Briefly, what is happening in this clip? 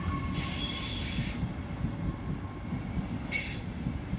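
Israel Railways double-deck passenger train running past along the platform, its wheels rumbling steadily.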